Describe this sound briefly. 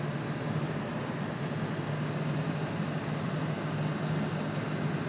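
Steady cruising drone inside the cab of a 1999 Ford F-350 pickup at highway speed: a constant low hum from the drivetrain with road and wind noise over it, and a couple of faint clicks.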